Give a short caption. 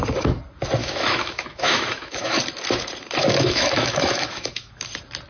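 Crinkle-cut kraft paper filler rustling and crinkling as items are pulled out of a cardboard shipping box, with a few sharp taps as boxes are handled and set down on a table.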